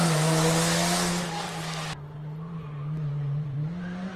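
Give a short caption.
Skoda 130 rally car's rear-mounted 1.3-litre four-cylinder engine running hard at high revs through several passes. Its pitch rises through the gears, drops sharply on braking and climbs again under acceleration.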